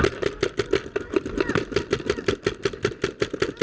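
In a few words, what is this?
paintball marker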